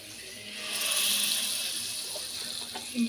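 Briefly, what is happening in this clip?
Hot oil sizzling and bubbling in a large steel pot.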